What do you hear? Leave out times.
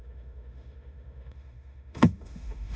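Rolls-Royce Cullinan controls and doors being worked.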